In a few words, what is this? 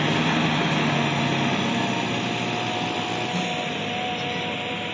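reversing alarm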